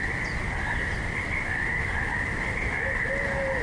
libocky rybnik
very early spring morning at the liboc pond, frogs. 2009
Prague, Czech Republic